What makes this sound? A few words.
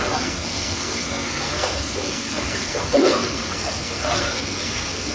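rushing noise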